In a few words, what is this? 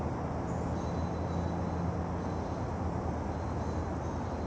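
background noise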